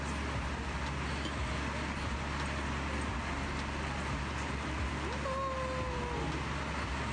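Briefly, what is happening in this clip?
Heavy rain pouring down steadily outside, an even rushing noise.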